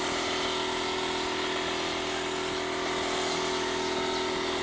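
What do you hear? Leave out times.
Air compressor for a paint spray gun running steadily, a constant motor hum over a hiss.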